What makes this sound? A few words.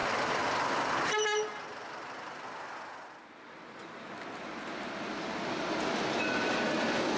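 tram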